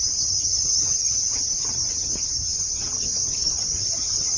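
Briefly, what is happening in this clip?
A steady, high-pitched insect chorus.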